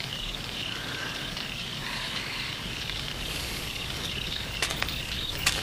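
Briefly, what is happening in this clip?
Crickets chirping steadily in a faint night ambience, a rapid, high pulsing trill, with a few scattered sharp clicks.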